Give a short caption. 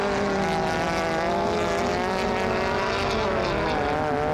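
Small hatchback autocross race cars' engines revving hard on a dirt circuit, the pitch repeatedly climbing and dropping back as they power through the corners.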